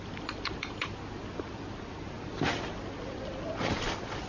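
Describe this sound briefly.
Rustling and crunching in dry leaf litter.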